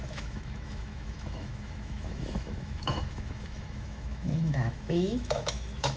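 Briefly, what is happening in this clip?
Metal tongs clicking against a plate and wok while pieces of braised pork tongue are lifted out, over the low sizzle of the sauce in the pan.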